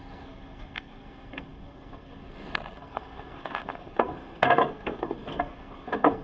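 Roof tiles clacking and knocking as they are handled and set onto the roof battens: a scatter of sharp clicks, busiest about four and a half seconds in.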